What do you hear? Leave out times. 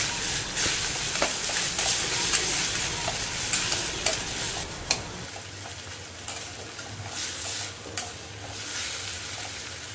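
Slotted metal spatula stirring and scraping mashed aubergine bharit around a stainless steel pan, with irregular scrapes and taps of metal on the pan over the soft sizzle of the mixture frying in oil on low heat.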